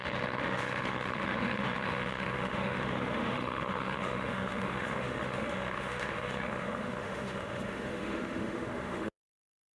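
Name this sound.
airplane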